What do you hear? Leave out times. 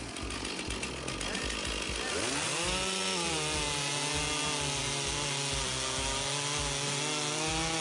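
Two two-stroke chainsaws, a Stihl and a Poulan Pro, cutting through the same log at once under load. Their two engine notes run at different pitches and waver up and down as the chains bite into the wood.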